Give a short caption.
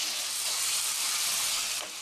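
Chicken pieces, green peas and sliced carrots sizzling in oil in a stone-coated frying pan while being stirred with a wooden spoon, sautéing with the spices just added. The sizzle swells and fades with the stirring.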